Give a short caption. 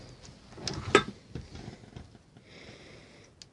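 Two-week-old Basenji puppies snuffling and squirming while their mother licks them clean, a run of irregular small sniffs and rustles.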